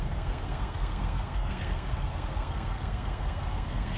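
A semi-truck's diesel engine running low and steady as the tractor-trailer rolls in slowly.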